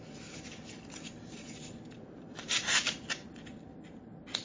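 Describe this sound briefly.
Folding utility knife cutting and scraping corrugated cardboard in short, irregular strokes, with the cardboard pieces handled and a few sharp knocks against the table.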